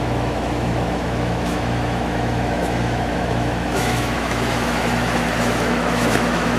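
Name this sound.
machine hum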